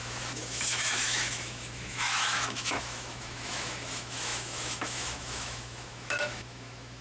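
A wide flat watercolour wash brush being handled and wetted at a water jar: several short, soft swishing rubs with a few light knocks, and a sharper tap near the end.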